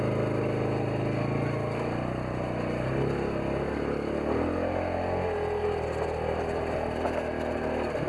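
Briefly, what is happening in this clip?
Polaris side-by-side's engine running under way, its pitch rising and falling with the throttle, with a few sharp knocks along the way.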